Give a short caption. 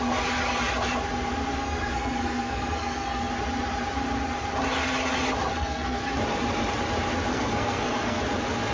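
3D printers running mid-print: a steady whir of cooling fans, with motor whines that shift pitch in steps as the print heads move.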